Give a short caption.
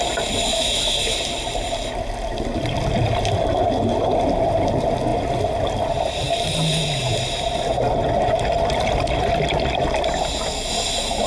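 Scuba diver's regulator breathing underwater.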